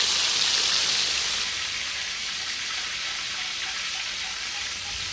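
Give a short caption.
Battered chicken fillets deep-frying in a wide pan of hot oil.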